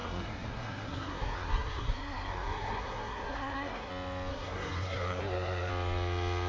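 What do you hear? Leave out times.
Seagull Harrier RC model plane's SC 108 engine, turning a 14×8 propeller, running steadily in flight.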